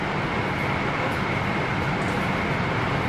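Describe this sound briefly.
Cabin noise of a 100 series Shinkansen running at speed: a steady rush of wheel and wind noise with a faint held whine.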